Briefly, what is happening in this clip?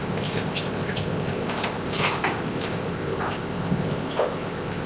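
Pit bull chewing a raw whole fish: scattered wet squelches and crunches over a steady low hum.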